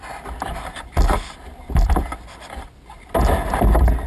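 Plastic kayak hull scraping and grinding over a grooved concrete boat ramp as it is hauled up by its handle in jerky pulls: four loud scrapes, the last two close together and loudest.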